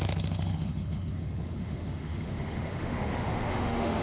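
Motor traffic close by on the road: a steady low engine hum with road noise, with a bus pulling alongside near the end.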